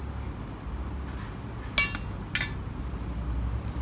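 Eating utensils clinking against dishes at a meal: two sharp, briefly ringing clinks about two seconds in, half a second apart, and a fainter tap near the end, over a low steady hum.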